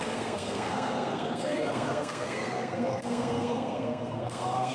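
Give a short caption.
Badminton rackets striking the shuttlecock in a rally, sharp hits at irregular intervals echoing in a large hall, with voices talking throughout.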